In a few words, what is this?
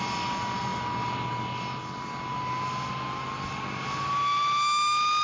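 jet engine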